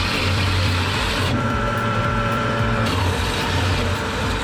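Horizontal metal-cutting bandsaw running, its blade cutting steel with a steady hum and hiss. About one and a half seconds in, the hiss drops away for about a second and a half, leaving a steady whine, then returns.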